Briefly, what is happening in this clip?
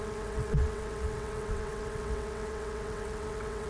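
Steady electrical hum of the recording setup, several fixed tones with one stronger middle tone over a faint low rumble.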